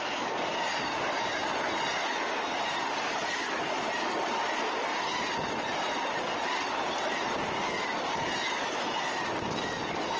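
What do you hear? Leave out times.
Freight cars of a fast intermodal train passing close: a steady loud rush of steel wheels on rail, with thin squealing tones and irregular clicks over the rail.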